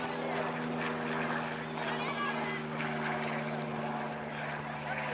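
A steady, engine-like mechanical drone holding a few even tones, with faint shouting voices over it.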